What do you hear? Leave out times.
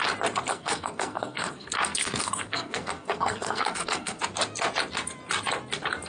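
A person chewing and eating sauced seafood: a dense, irregular run of clicks and crunches from the mouth.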